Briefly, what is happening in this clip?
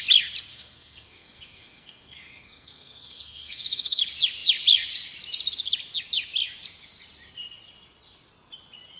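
A songbird singing.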